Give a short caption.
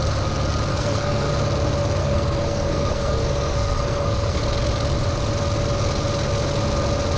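Kubota M6060 tractor's four-cylinder diesel running steadily under load while driving a sickle bar mower through standing hay, with a steady whine over the engine.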